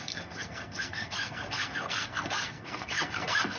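Hand hacksaw cutting through white PVC pipe, in quick, even back-and-forth strokes, several a second, with a short squeak from the blade on the plastic on many strokes.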